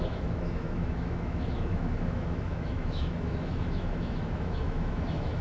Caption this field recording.
delayed contribution to the World Listening Day 2012 - street noise, radio, birds, too much coffee guitar, train - recorded on Wednesday 07/18/2012